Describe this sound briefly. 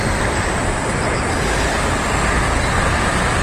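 Steady street ambience: traffic hum from the road alongside, with faint high chirps of insects in the roadside trees.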